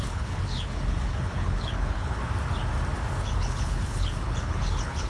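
Small birds chirping: scattered short, high chirps that fall in pitch, over a steady low rumble.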